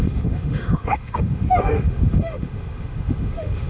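A dog barking in short, high yips, about half a dozen spread across a few seconds.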